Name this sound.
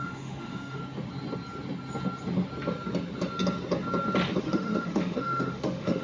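backup alarm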